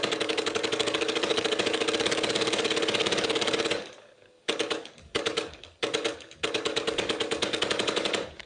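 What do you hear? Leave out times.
Tippmann Phenom paintball marker with an X-Board firing full auto.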